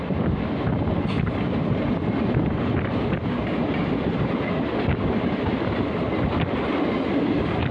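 Moving train running steadily on the rails, heard from its open door: a continuous rumble of wheels on track with clickety-clack and wind rush.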